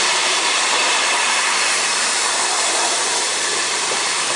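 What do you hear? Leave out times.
BNSF freight cars rolling past on a curve: a steady rumble and rattle of steel wheels on rail.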